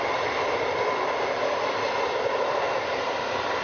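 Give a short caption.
Lastochka (Siemens Desiro RUS) electric multiple unit running past.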